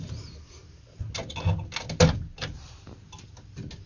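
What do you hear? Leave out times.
Electrical wires being handled and pushed into a metal breaker panel: scattered sharp clicks and short scrapes of wire and metal.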